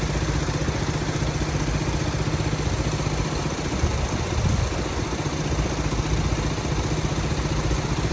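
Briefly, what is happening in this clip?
Steady low engine drone, like an engine idling, holding level with no build-up, over a rushing haze.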